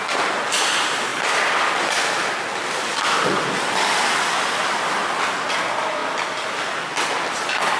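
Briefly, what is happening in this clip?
Ice hockey skates scraping and carving on the ice in short swishes, with a few sharp cracks of sticks, pucks and boards, about four in all.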